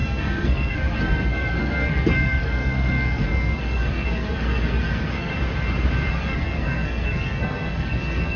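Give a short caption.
Freight train of tank cars rolling past, a steady low rumble of wheels on rail with a steady high-pitched ring over it.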